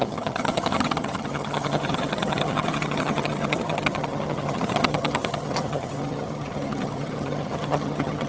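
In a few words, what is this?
tracked vehicle engine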